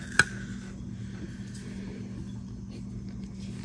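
A single sharp tap about half a second in, as a plastic measuring cup of sugar is emptied into a metal pot; otherwise quiet, with a faint steady low hum.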